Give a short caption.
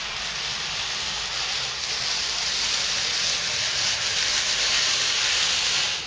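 HO and N scale model trains running on the layout's track: a steady rushing hiss of metal wheels and small electric motors that swells as the trains come close.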